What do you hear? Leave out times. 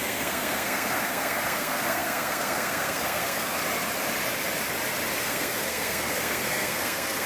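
Floodwater from an overflowing lake rushing steadily.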